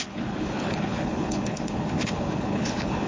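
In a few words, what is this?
handling noise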